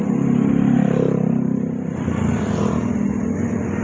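Motor scooter engine running close by, loudest about a second in and then easing off.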